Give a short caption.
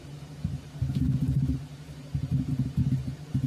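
Computer keyboard being typed on in four quick runs of keystrokes, over a low steady hum.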